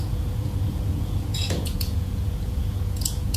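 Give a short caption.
A handful of faint, scattered clicks of hard plastic as a plastic model kit's parts and joints are handled and moved, over a very low background hum.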